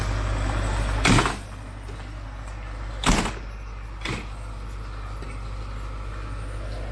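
Slam doors on an HST's Mark 3 coaches banging shut three times: about a second in, about three seconds in (the loudest), and a fainter one about four seconds in. Under them runs the steady low hum of the train's idling diesel power car.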